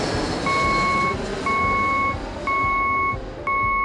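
Warning beeper on motorized aircraft boarding stairs as they drive up to the aircraft: a loud single-tone beep about once a second, each lasting most of a second, starting under a second in, over a low vehicle hum.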